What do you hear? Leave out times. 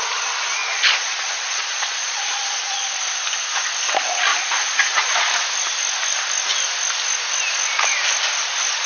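Crickets chirping in a steady, high, pulsing trill, with short bird chirps here and there and a few sharp clicks.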